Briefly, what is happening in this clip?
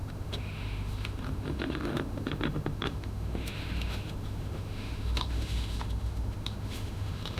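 Whittling knife cutting into a small wooden carving: irregular short scraping slices and small clicks.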